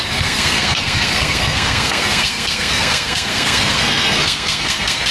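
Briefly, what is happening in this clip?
Band sawmill machinery running with a steady low hum and scattered clicks.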